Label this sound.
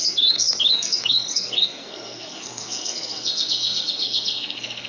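songbird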